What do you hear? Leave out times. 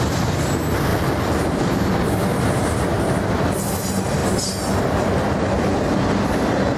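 Autorack freight cars rolling past close by: a steady loud rumble of steel wheels on rail. Short high-pitched wheel squeals come through several times as the train takes the curve.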